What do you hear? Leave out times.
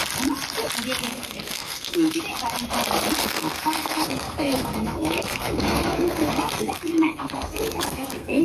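A wolfdog making short, wavering whines and grumbles over and over, with plastic wrap crinkling as it noses wrapped wild boar meat.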